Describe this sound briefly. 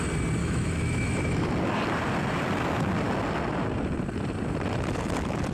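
Wind rushing over a skydiver's helmet-camera microphone, mixed with the drone of the jump plane's propeller engine.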